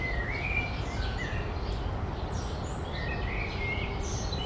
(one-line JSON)
{"title": "TP Rauenberg - solstice, sunrise", "date": "2010-06-21 04:43:00", "description": "The Rauenberg primary triangulation point is the starting point for the calculation of geographic coordinates of the Prussian main triangular mesh spatial reference system (Hauptdreiecksnetz). As the origin, it defines the location and orientation of the modern German triangular mesh spatial reference system in relation to the reference surface of a chosen Bessel ellipsoid.\nLatitude and longitude (location) as well as the azimuth (orientation) are derived from astronomical measurements of the years 1853 and 1859.", "latitude": "52.45", "longitude": "13.37", "altitude": "62", "timezone": "Europe/Berlin"}